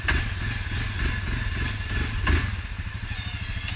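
Quad (ATV) engine idling steadily, with a few sharp knocks and clunks as men shove and rock a stuck quad back up onto the trail.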